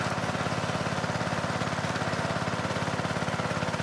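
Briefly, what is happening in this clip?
The river raft's small engine running steadily at an even, fast putter.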